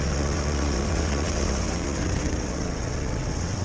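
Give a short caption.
Yamaha Kodiak 450 ATV's single-cylinder four-stroke engine running steadily under way through snow. Its pitch falls and rises a few times as the throttle changes.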